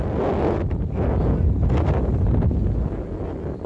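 Wind buffeting a phone's microphone: a loud low rumble that swells and fades in gusts.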